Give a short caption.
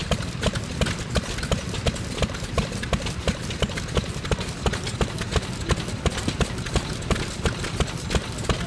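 Circa-1949 STRONG Type A 2.5 hp single-cylinder stationary engine running steadily, with a rapid, regular beat of sharp knocks over a low rumble.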